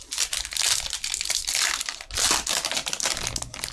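Foil wrapper of a Panini Prizm basketball card pack crinkling and tearing as it is ripped open by hand. It makes a quick string of rustles, loudest around the middle.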